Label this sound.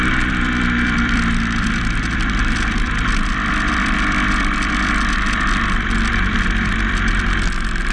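vehicle engine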